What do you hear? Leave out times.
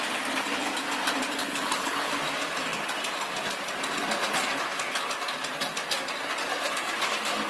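HO scale saddle tank steam locomotive model running on its layout track, its small electric motor whirring and the train's wheels rolling on the rails.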